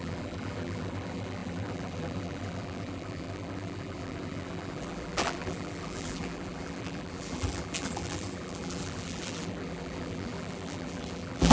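Steady hum of ultra-low-temperature freezers running. A faint click comes midway and a light knock a little later. Near the end there is a short, loud thump of a freezer door being handled.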